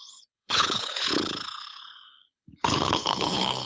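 A man snoring loudly as a comic bit, two snores: the first fades out over about two seconds, and the second rattles and is cut off at the end.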